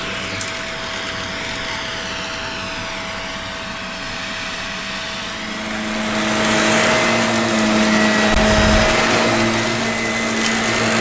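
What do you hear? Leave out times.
Vacuum cleaner running with a steady motor whine.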